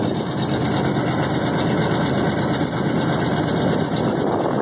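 Chevy 3/4-ton pickup truck engines idling steadily, a rough, even engine rumble.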